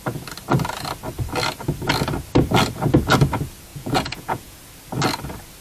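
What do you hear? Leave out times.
Plastic car interior trim panel being handled and pressed into place by hand.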